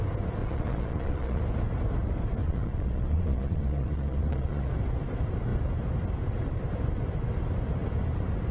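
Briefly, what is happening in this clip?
Moto Guzzi V7 Special's air-cooled V-twin engine running at a steady cruise, mixed with a constant low rush of wind and road noise.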